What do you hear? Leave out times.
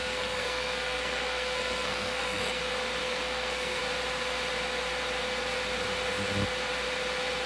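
Ultrasound cavitation handpiece of a Zemits body-contouring machine running as it is glided over oiled skin, giving off a steady, single-pitched hum over a faint hiss.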